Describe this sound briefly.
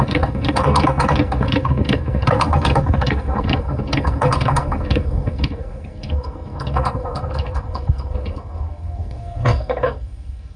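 Wilesco D16 model steam engine running down: a fast, even mechanical rattle turns into rapid irregular clicking that thins out, fades and stops.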